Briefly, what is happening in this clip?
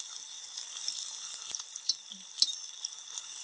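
Spice-coated chicken pieces deep-frying in hot oil in a pot.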